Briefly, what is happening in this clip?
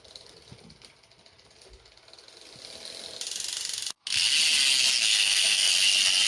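Dry mountain-bike chain running over the rear cassette and derailleur as the drivetrain is turned.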